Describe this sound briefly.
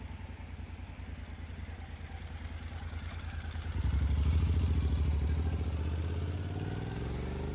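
Honda NC750X's parallel-twin engine idling with a steady low pulse.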